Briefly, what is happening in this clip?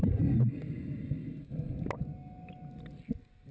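A splash as the camera plunges underwater.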